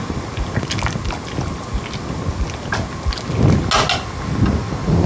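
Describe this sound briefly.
A few scattered light knocks and clicks, with low rustling of things being handled in a small room.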